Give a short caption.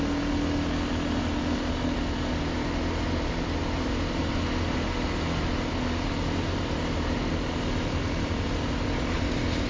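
ATV engine running steadily while riding along, its pitch shifting a little with speed, over steady road noise.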